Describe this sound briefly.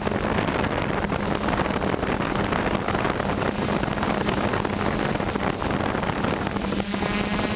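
Multirotor drone's electric motors and propellers buzzing steadily in flight, heard from the camera it carries, over a constant rush of air.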